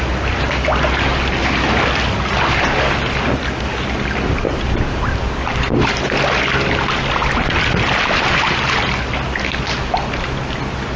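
Pool water splashing and lapping around an inflatable float as a person shifts his weight on it, with scattered short knocks, the sharpest about five and a half seconds in.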